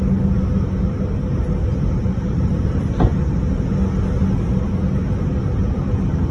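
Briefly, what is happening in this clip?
Derecho wind and heavy rain blowing hard as a steady low rumble, with a constant low hum underneath and a few faint knocks.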